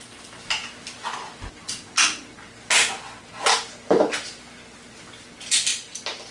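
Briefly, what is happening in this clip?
Irregular clicks, snaps and rustles of hands unpacking an electric kick scooter from its shipping box, about a dozen sharp knocks and crackles of packing and parts being pulled and handled.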